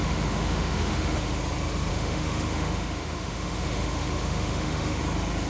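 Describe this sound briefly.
Iveco Eurocargo army truck's engine running steadily at low speed. A continuous hiss comes from its high-pressure disinfectant sprayers.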